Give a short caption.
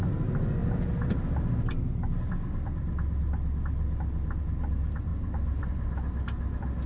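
Scania R520's V8 diesel engine running as the truck drives, heard from inside the cab as a steady low drone.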